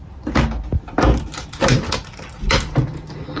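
A clear plastic blister tray being handled as small action-figure accessories are pried out of it: irregular clicks and crackles of thin plastic, the sharpest about a second and a half and two and a half seconds in.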